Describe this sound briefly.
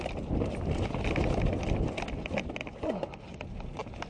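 Orbea downhill mountain bike rattling and rumbling down rocky, leaf-strewn singletrack: tyres crunching over dirt and rock, with a constant clatter of small knocks from the bike.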